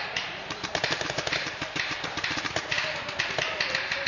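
Paintball markers firing: sharp pops in quick runs of several a second.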